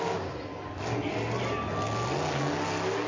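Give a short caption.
Demolition derby pickup trucks' engines revving up and down as the trucks drive and push against each other.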